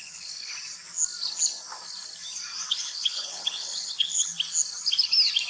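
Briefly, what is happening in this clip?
Busy chorus of small birds chirping: many short, high notes, often in quick runs, with no let-up.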